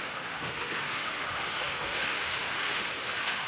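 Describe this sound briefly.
Heavy steel maintenance stand being pushed across a concrete hangar floor.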